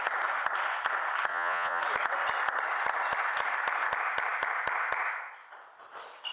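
Applause with many sharp individual claps, stopping about five and a half seconds in, followed by a couple of table tennis ball bounces near the end.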